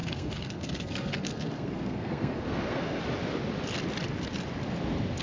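Wind buffeting the microphone over the steady wash of surf, with scattered short rustles and crackles on top.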